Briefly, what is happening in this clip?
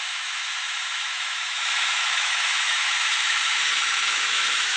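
John Deere compact tractor running while it pulls a rotary tiller through dry soil: a steady mechanical whir and hiss of engine and tiller.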